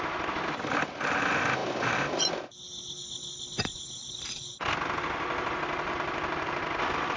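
Small electric gear motor of a homemade toy tractor running with a fast buzzing rattle. It breaks off for about two seconds in the middle, where there is a single click, then starts up again.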